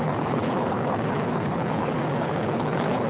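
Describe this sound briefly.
Steady jet engine and airflow noise inside the cabin of a Boeing 777 in cruise flight, with a low hum under the rushing sound.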